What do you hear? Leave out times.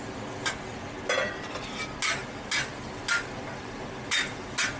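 Metal spatula clanking and scraping against a steel wok as noodles are stirred and scooped into a steel mug: about twenty irregular sharp clinks over a steady low hum.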